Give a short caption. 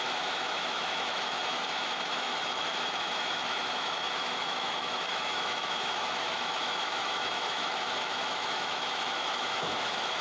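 Fire engine running steadily at the scene, its engine held up to drive the water pump for the hose lines, a loud even drone with a steady high whine.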